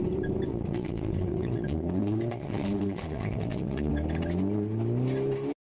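MINI John Cooper Works race car's turbocharged four-cylinder engine, heard from inside the cockpit, accelerating hard. Its pitch climbs and falls back several times with the gear changes. The sound cuts off suddenly near the end.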